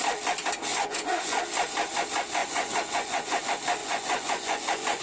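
Diesel engine being cranked on its starter motor without firing, a steady churning pulse about five times a second that stops near the end. The injection pump's delivery valves are open for a spray test, and the freshly calibrated pump's plungers deliver no diesel.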